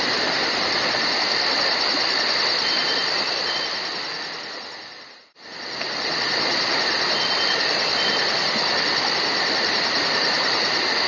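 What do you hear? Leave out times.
Steady chorus of crickets and other insects, a high continuous trilling over an even hiss.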